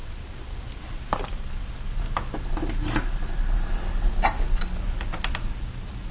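Light metallic clicks and taps from a metal camp cooking pot and its lid being handled and lifted off a small can-type alcohol stove, several separate strikes, a few ringing briefly.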